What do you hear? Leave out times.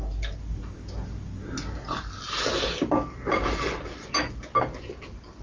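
Spoons and chopsticks clicking and scraping against ceramic rice bowls, in scattered light taps as rice is scooped and mixed.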